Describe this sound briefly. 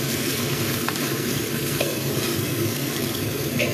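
Yau mak choi (Hong Kong A-choy lettuce) leaves sizzling steadily as they are stir-fried with garlic in an oiled wok. A metal spatula scrapes and taps against the wok now and then.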